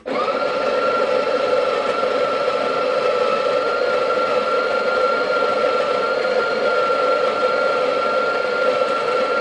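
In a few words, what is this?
espresso machine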